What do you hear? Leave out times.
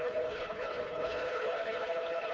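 Narrow-gauge steam locomotive's whistle sounding a chord of several notes: a short blast.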